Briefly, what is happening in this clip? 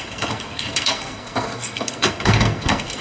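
Apartment front door being shut and locked with a key.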